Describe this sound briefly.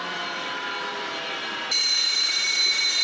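Sukhoi Su-30SM's AL-31FP turbofan engines whining, first with a whine that falls slowly in pitch.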